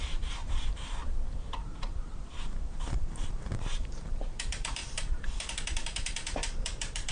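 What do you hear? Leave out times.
Bicycle rear freehub pawls clicking rapidly as the rear wheel is spun by hand and coasts, in several spells of fast ticking.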